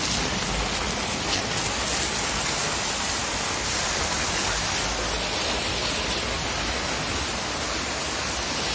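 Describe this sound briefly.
Torrential rain and floodwater rushing across a street, a steady dense hiss and rush of water.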